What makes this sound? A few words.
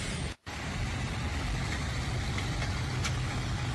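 rumble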